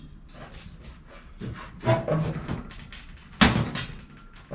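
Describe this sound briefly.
Steel trunk floor pan clunking against the car's body as it is pushed and shifted into place for a test fit: four knocks.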